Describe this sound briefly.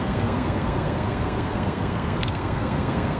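Steady rush of a river running over rocky rapids.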